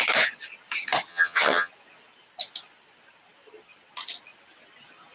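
A cluster of short clicks and taps in the first two seconds, then two faint pairs of clicks a little later.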